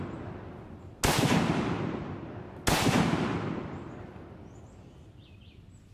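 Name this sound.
rifle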